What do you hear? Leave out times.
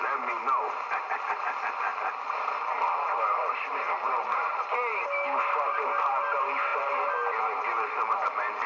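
Several voices talking over one another through a thin, radio-like channel, too jumbled to make out words. Short steady tones at different pitches break in now and then.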